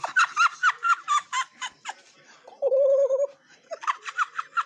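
A man vocalising a playful fanfare: fast, high, warbling runs of short sliding notes, with one held wavering note about two and a half seconds in.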